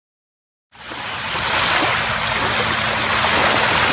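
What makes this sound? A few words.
waves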